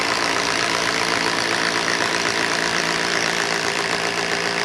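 DeWalt 12-volt Xtreme impact driver driving an 8-inch TimberLOK structural screw into end-grain log wood, its impact mechanism hammering steadily and rapidly without a pause.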